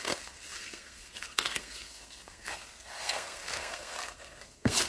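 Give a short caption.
Leafy greens rustling and crackling as they are picked and bundled up, with bursts of leaf noise and stems snapping.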